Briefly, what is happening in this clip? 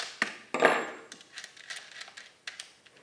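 Metal-on-metal clicks and clinks from a scrench working the guide bar nuts off a chainsaw's bar studs.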